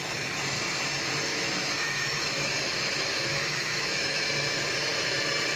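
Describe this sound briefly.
Bosch benchtop drill press running at steady speed, its motor a whine with several high tones, while the bit bores into a small block of pine.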